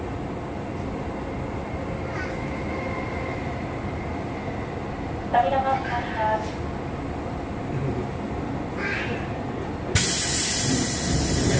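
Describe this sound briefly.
Interior running sound of a Hankyu 7000-series electric train car: a steady low rumble.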